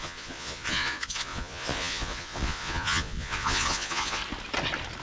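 Irregular knocks, clinks and scrapes of winter climbing gear, such as crampons, ice tools and hardware, against rock.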